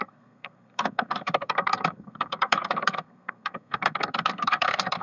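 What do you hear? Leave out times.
Typing on a computer keyboard.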